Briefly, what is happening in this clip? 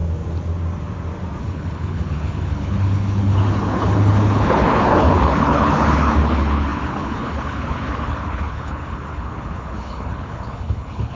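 Low engine hum of a motor vehicle in the background, with a slowly shifting pitch.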